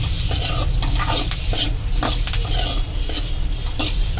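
A metal spatula scraping and clinking irregularly against a metal kadai as boiled quail eggs in spicy masala are stirred and scooped, with the oil sizzling, over a steady low hum.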